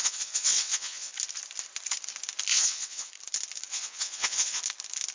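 Wood fire of pine twigs and branches crackling, with irregular sharp pops; two louder pops come just under a second in and near the middle.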